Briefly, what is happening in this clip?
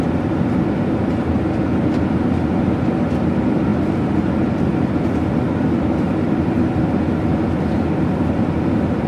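Airliner cabin noise in cruise: a steady, deep drone of engines and rushing air, with a few faint ticks.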